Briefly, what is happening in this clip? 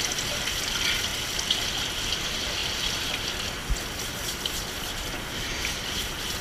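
Steady spray of water from a handheld shower sprayer rinsing a Bedlington terrier's wet coat in a grooming tub, with small irregular splashes.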